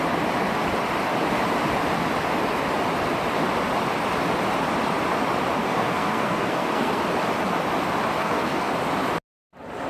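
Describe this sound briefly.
Fast-flowing river water rushing in a steady, even wash of noise.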